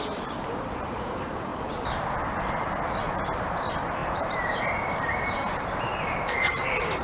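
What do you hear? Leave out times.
Small songbirds chirping, with short rapid trills now and then, over steady outdoor background noise.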